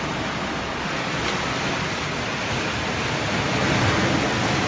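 Sea surf washing onto the shore, a steady rush of water that swells a little about four seconds in.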